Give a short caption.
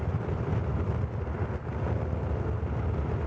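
Bugatti Type 35's engine running steadily at cruising speed, heard from on board the open car along with wind and road noise.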